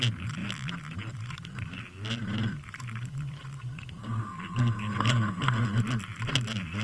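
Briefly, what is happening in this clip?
Low steady hum with rattling, ticking and water noise picked up through an underwater camera housing as it is towed with a fishing lure.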